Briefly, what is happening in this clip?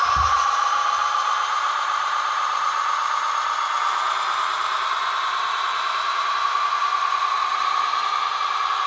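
Wedico 1/16-scale DAF XF 8x8 radio-controlled truck pulling away and driving on a hard floor.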